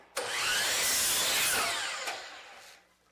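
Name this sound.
miter saw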